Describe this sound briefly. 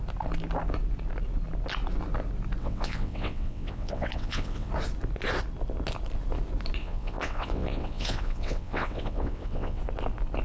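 Close-miked eating sounds: a person biting into and chewing a soft cream-filled pastry, with many irregular sharp crackles and wet mouth clicks.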